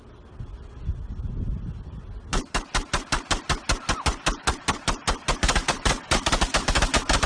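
Rifle fire: a long, fast string of shots at about seven a second, starting nearly two and a half seconds in and cutting off abruptly near the end. A low rumbling noise comes before the shooting starts.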